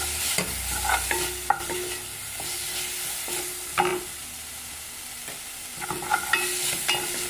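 Wooden spoon stirring and scraping chopped tomato, peppers and onion sautéing in oil in a stainless-steel pot, with a steady sizzle under irregular knocks and scrapes of the spoon against the pot.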